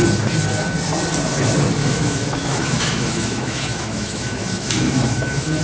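Whiteboard eraser rubbing back and forth across a whiteboard, wiping off marker writing, with a sharper stroke near the end.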